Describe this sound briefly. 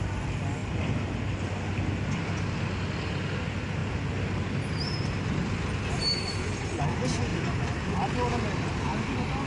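Busy street traffic with a steady rumble of passing motorcycles and cars, and people talking nearby.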